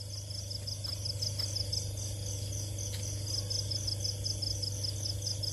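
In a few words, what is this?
cricket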